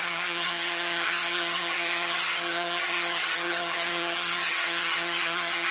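Stick blender running steadily in raw soap batter of oils and lye water in a plastic bucket, its motor giving an even hum and whir.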